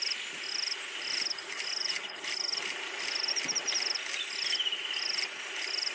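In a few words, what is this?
insects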